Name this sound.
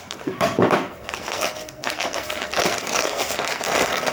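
plastic bag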